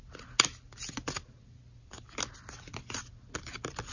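Baseball cards being flipped through by hand, one off the top of the stack after another: sharp little flicks and slides of card stock, a few a second at an uneven pace.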